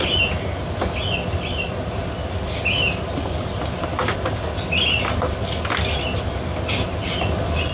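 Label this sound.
insects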